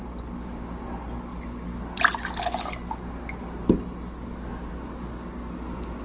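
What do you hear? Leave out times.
Rum poured into a stainless steel jigger and tipped into a glass mixing glass.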